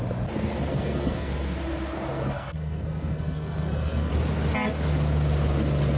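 Heavy diesel trucks running past on the highway. A bonneted truck-and-dog rig's engine drone grows to its loudest over the last second and a half as it passes close by. A short horn toot sounds just under five seconds in.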